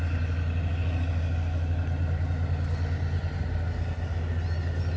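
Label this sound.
engine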